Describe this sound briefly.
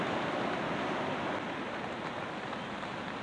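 Surf.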